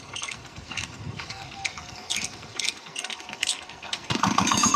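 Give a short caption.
A rooster crows as the CT4 R170A single-cylinder diesel engine of an irrigation pump is turned over with irregular knocks.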